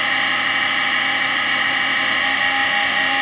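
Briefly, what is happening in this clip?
Electric hair clippers running with a steady buzz.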